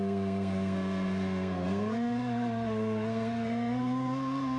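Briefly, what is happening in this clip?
Modified garden tractor's engine running at high revs under load, pulling a weight sled.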